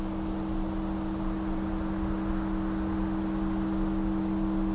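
Steady low electrical-sounding hum of two constant tones over faint hiss, with no other event.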